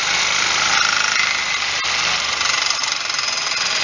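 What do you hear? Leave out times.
A hand-held power tool running hard on exhaust pipe metal: loud, harsh, steady noise.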